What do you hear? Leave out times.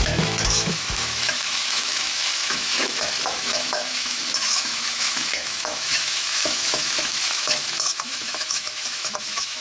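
Rice and scrambled egg being stir-fried in a hot oiled wok: a steady sizzle with a metal spatula scraping and clacking against the wok.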